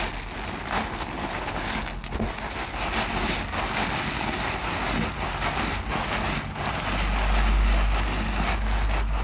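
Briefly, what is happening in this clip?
Hands squeezing and kneading a soap-lathered mesh loofah in thick foam: steady wet squelching with a fine crackle of foam, and many small clicks.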